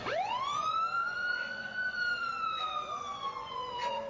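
An emergency-vehicle siren sounding one long wail: its pitch climbs quickly at the start, peaks about halfway through, then slowly falls.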